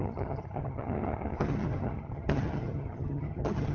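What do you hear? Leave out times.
Aerial firework shells bursting.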